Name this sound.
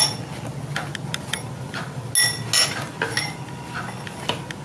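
sewing machine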